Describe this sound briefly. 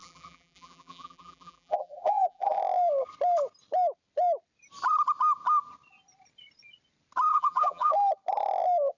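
Zebra doves and spotted doves cooing.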